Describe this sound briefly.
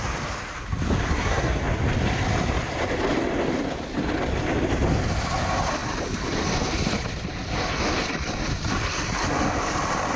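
Snowboard sliding and scraping over firm, icy snow on a fast downhill run, a loud continuous rumbling scrape mixed with rushing air on the camera microphone. It swells and eases several times as the rider turns.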